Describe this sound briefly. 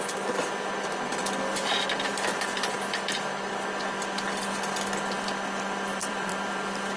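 Small parts of a 1:6 scale M82A1 model rifle clicking and rattling as they are handled and fitted together by hand.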